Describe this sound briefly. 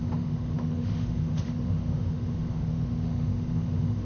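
Steady low background hum with a constant tone, as of a running room appliance or fan.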